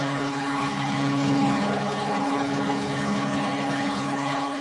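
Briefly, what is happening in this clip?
Kahlenberg S203 CV three-chime air horn sounding one long, steady chord: the Vancouver Canucks' goal horn, signalling a home goal.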